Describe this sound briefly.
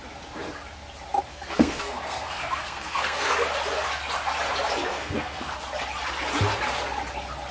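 Kayak paddle strokes splashing and dripping in the water inside a culvert tunnel, the sound echoing off its walls.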